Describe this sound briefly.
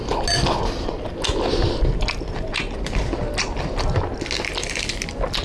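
A person chewing and biting crispy pata, deep-fried pork knuckle, the crackling skin crunching between the teeth in many small irregular crunches.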